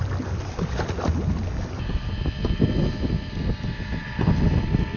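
Wind buffeting the microphone and water splashing against a boat hull, with a few knocks. About one and a half seconds in, this gives way to a steady, multi-toned motor whine from an electric deep-drop fishing reel running.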